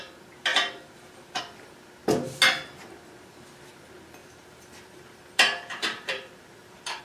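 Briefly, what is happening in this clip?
Metal clinks and clanks of a Holzfforma Alaskan chainsaw mill's frame and clamps as it is fitted to a chainsaw's bar and its bolts are tightened. They come in short irregular groups, each with a brief ring.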